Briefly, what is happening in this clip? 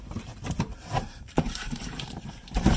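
Scattered light knocks, clicks and rustles of hand work at the wheel hub's wiring and connector.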